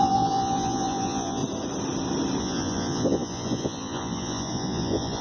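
Street traffic noise from passing trucks and cars, a steady rush of noise with a thin steady whine lasting about two seconds near the start.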